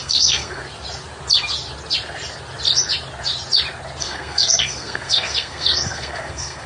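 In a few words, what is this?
mongoose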